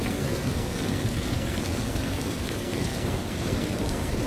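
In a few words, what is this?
noise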